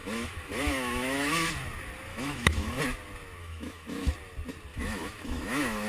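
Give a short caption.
2005 Yamaha YZ125's 125 cc single-cylinder two-stroke engine being ridden hard on a trail, revving up and backing off over and over as the throttle is worked.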